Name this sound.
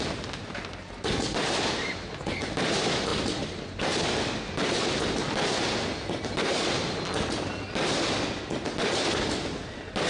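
fireworks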